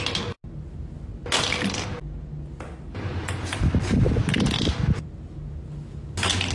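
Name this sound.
toy hammer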